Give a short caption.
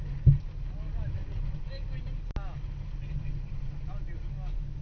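Steady low rumble of wind and water around a small open boat at sea.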